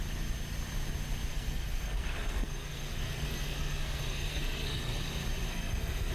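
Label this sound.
outboard motor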